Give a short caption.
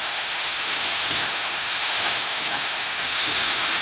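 Ridge gourd and spice paste sizzling in oil in a metal kadai, stirred with a spatula, with a steady hiss as the added spice water cooks off while the masala is fried down.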